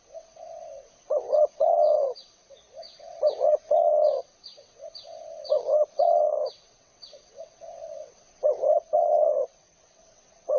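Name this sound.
spotted dove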